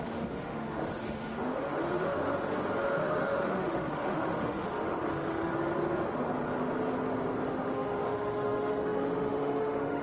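Dennis Trident double-decker bus under way, heard from the lower deck: engine and drivetrain running with a whine that climbs in pitch as the bus gathers speed, drops back at a gear change about six seconds in, then climbs again.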